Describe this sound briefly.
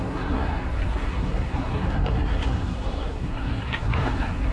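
Wind buffeting an action camera's microphone on a mountain bike descending a dirt trail, with tyres rolling over the dirt and scattered knocks and rattles from the bike over bumps.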